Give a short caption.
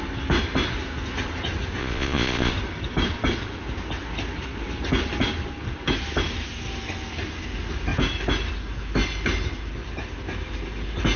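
An EP2K electric locomotive passing with a passenger train.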